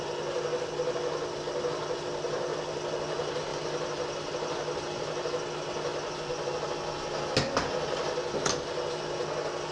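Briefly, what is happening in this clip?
Milling machine spindle running steadily while a 3/16-inch end mill cuts into a spot weld on a sheet-steel drawer divider. A scatter of short, sharp scrapes and clicks comes as the cutter bites.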